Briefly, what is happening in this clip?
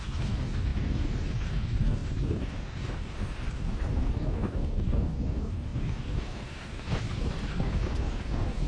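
Heavy wind buffeting on an action camera's microphone while a mountain bike rides fast downhill over snow and grass, a continuous low rumble that swells and eases, mixed with the bike's riding noise.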